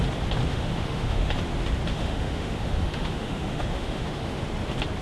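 Snowstorm precipitation ticking irregularly on a hunting ground blind, about two light ticks a second, over a steady low rumble.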